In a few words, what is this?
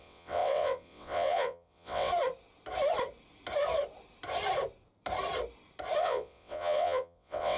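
hand file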